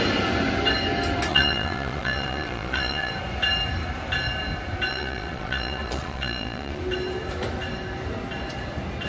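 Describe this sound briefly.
Amtrak Northeast Regional train hauled by a Siemens ACS-64 electric locomotive pulling out.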